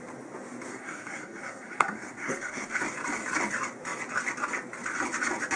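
A spoon stirring and scraping a thick mayonnaise sauce around a wooden bowl in quick, rhythmic scraping strokes that start about a second in. There is one sharp knock against the bowl about two seconds in.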